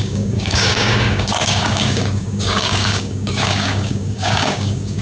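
Silicone spatula stirring chopped fruit and whipped cream in a glass bowl, about two strokes a second, over a steady low hum.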